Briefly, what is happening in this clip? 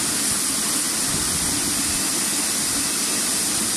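Commercial bubble-type vegetable washing machine running: a steady rush and hiss of water churned by air bubbles and sprayed from rows of nozzles, over a constant machine drone.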